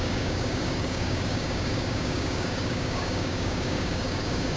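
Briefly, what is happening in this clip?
Loud, steady drone of a ship's engine-room machinery running, a constant noise with steady hums and no change throughout.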